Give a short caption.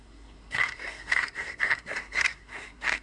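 Metal spoon clinking and scraping against a ceramic bowl as seasoning is stirred.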